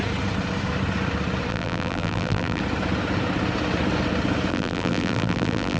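Small engine of a 7¼-inch gauge miniature locomotive running steadily as it approaches, growing a little louder toward the end. A single sharp click about two and a half seconds in.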